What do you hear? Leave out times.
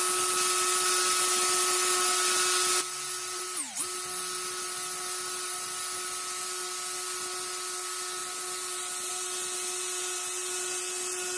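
Electric angle grinder spinning a plywood cylinder while sandpaper is held against it. After some handling clicks and a brief run.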